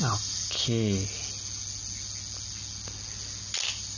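Shutter of a Pentax MV-1 35 mm film SLR firing: one sharp, loud click near the end.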